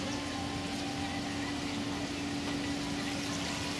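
Water bubbling and churning in aerated live-fish tanks, steady throughout, with a steady hum underneath.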